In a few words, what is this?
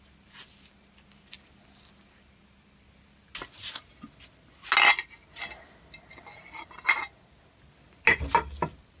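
drill press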